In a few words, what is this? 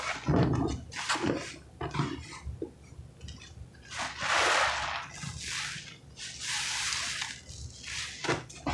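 sponge squeezing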